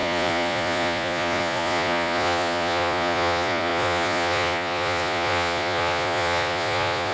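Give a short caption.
A mud truck's Cadillac engine held at high revs with its tires spinning in deep mud, stuck in the bog pit; the engine note wavers steadily up and down in pitch without letting off.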